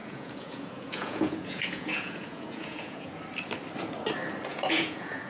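Hand-eating sounds: fingers mixing and squeezing cooked rice on a steel plate, with wet mouth smacks from chewing. They come as a scatter of short, soft clicks and squishes, a little louder twice.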